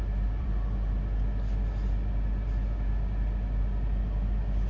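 Semi truck's diesel engine idling, a steady low rumble heard from inside the cab.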